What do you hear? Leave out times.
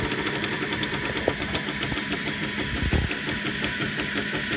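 40 W CO2 laser engraver with a rotary attachment running: a steady machine hum with fast, even ticking from its motors.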